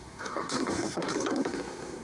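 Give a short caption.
Paintbrush strokes on canvas: short scratchy strokes, often in quick pairs.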